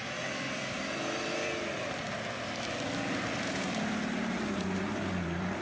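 Nissan Patrol 4x4 engine revving up and down as it pushes through tall grass and brush, with crackling of vegetation against the body and mud tyres. It grows louder as the vehicle passes close by about three and a half seconds in, then fades.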